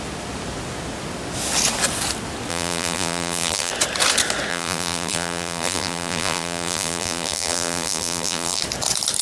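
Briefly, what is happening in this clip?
Paper wax-pack wrapper of a 1985 Topps trading-card pack being torn and crinkled open by hand.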